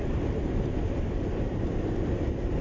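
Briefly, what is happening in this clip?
Riding a motorcycle: a steady rush of wind on the microphone.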